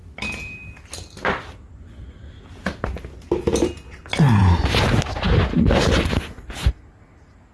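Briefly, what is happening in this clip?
Handling noise from a phone camera being lifted and moved: scattered knocks and rustles.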